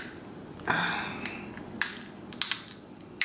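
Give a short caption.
Cooked lobster shell cracking and snapping as it is broken apart by hand: sharp snaps at irregular intervals, with a few longer wet crackles between them.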